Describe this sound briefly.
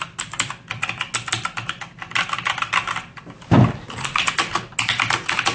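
Typing on a Blackweb mechanical keyboard with clicky Outemu blue switches, a few of them replaced by Cherry MX Browns: a rapid stream of key clicks.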